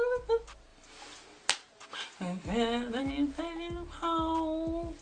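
A woman singing a few held, gliding notes without accompaniment, with a single sharp click like a finger snap about one and a half seconds in.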